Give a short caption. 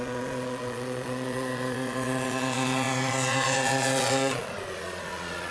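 Adly Silver Fox two-stroke scooter with a 70cc big-bore kit, ridden and revved hard.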